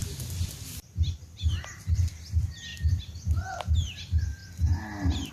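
Outdoor ambience: small birds chirping in short falling notes over a steady run of low thumps, about two a second. A sharp click comes just past the middle, and a short animal call near the end.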